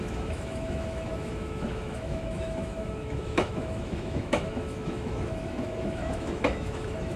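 Passenger coaches of the KA Progo train rolling slowly past close by: a steady rumble with the wheels clacking over rail joints, two pairs of sharp clacks about a second apart in the second half. A two-tone signal alternates high and low, about once a second, over it.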